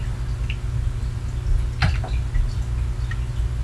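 A few computer keyboard keystrokes, two close together about two seconds in, over a steady low hum.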